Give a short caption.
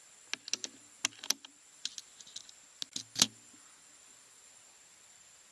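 A quick, uneven series of sharp clicks and knocks.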